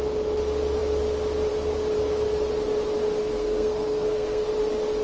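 Steady fan hum and hiss with one constant mid-pitched tone, and a low rumble underneath for the first couple of seconds.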